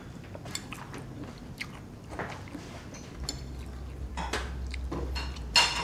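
Eating sounds: a metal spoon clicking and scraping in a ceramic bowl, with chewing, and one louder noisy sound about five and a half seconds in.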